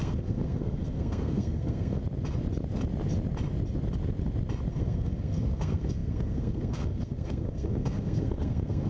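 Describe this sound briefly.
Motorcycle riding at road speed: a steady low rumble of wind on the microphone, engine and tyres, with frequent short crackles throughout.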